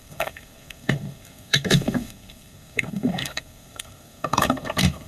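Die-cast toy cars handled up close: scattered small clicks and taps of the metal-and-plastic bodies against fingers and each other, the sharpest about two seconds in and near the end.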